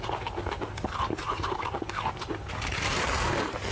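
Close-up crunching and chewing of a crispy, crumbly tartary-buckwheat snack, a rapid run of crackling crunches. Near the end a fresh bite sets off a louder, denser burst of crackling.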